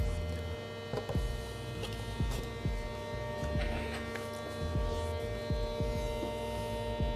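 Steady electrical hum of a welding machine, with a few faint clicks scattered through it.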